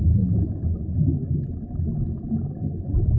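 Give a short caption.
Scuba diver's exhaled regulator bubbles heard underwater through a camera housing: a muffled low rumbling that swells into louder surges several times.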